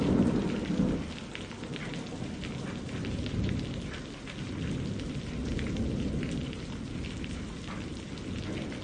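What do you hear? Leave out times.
Heavy rain falling steadily, with repeated low rolls of thunder.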